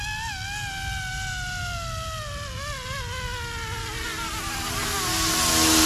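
YuXiang F09-S electric RC helicopter in flight: a motor and rotor whine falling slowly in pitch, then a louder rushing sound that swells and peaks about five and a half seconds in as it passes close by.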